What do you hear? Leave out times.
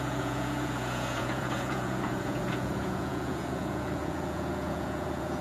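Heavy diesel engines of a Sumitomo hydraulic excavator and a New Holland 8060 combine harvester running steadily.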